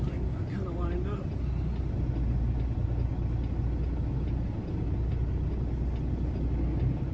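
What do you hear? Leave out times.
Semi truck's diesel engine running at low speed, heard from inside the cab as a steady low rumble while the truck creeps into a parking spot.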